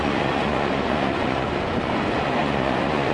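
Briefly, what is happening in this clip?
Freight train of Eas-z open wagons rolling past at speed: a loud, steady rumble and clatter of steel wheels on the rails.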